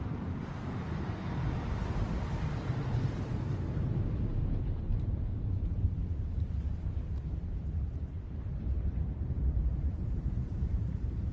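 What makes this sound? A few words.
thunderstorm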